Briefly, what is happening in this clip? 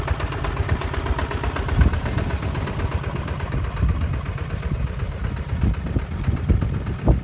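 Two-wheel walking tractor's single-cylinder diesel engine running steadily under load as it pulls a disc plough through dry soil, with irregular low thumps.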